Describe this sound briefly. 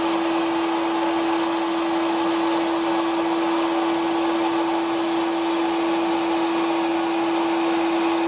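1000 W Volta clean-air canister vacuum running with a Miele Electro Comfort power nozzle on carpet: a steady motor whine at one pitch over an even rush of air, unchanging throughout.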